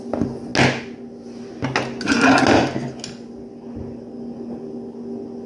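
Makeup things and a hand mirror being handled: one sharp click or knock about half a second in, then a couple of seconds of knocks and rustling. A faint steady hum runs underneath.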